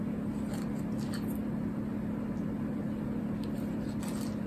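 Kitchen knife slicing raw sardine fillet thinly on a plastic cutting board, a few faint taps of the blade on the board, over a steady low hum.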